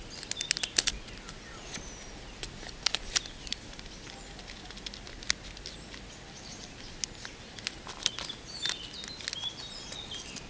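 Small sharp clicks and crinkles of a paper-and-plastic fishing hook packet and a line spool handled close to the microphone, with birds chirping faintly in the background.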